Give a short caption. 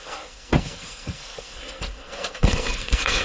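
Wooden cupboard panel being handled and fitted back into a motorhome's basin cabinet.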